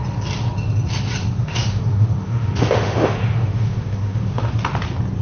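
Gritty potting mix of pumice and bark being poured from a plastic container into a plant pot and spread around: several short, soft pours and rustling scrapes, over a steady low hum.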